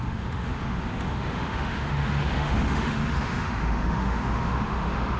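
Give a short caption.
Road traffic noise from a car on the street.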